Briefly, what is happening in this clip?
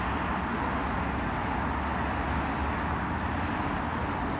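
Steady outdoor traffic rumble with a low, even hum, typical of a car engine idling at the closed crossing barrier.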